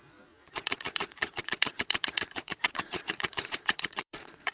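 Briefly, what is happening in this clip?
Ferrocerium (ferro) rod struck with a knife, throwing sparks onto wood shavings.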